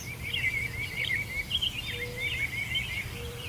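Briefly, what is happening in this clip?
A dense chorus of small birds chirping and twittering without a break, over a steady low background rumble.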